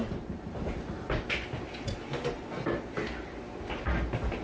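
A few scattered knocks and clunks of kitchen handling, with cupboard or refrigerator doors being opened and shut, the loudest about four seconds in.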